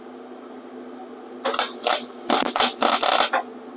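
MIG welder tacking the extension onto a motorcycle kickstand: five or so short spurts of arc crackle with brief gaps between them, starting about one and a half seconds in and stopping about half a second before the end.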